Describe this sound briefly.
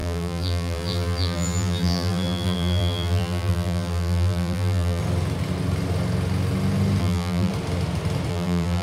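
Low, steady rumble of a CSX train's diesel locomotives running out of sight, swelling and easing slightly.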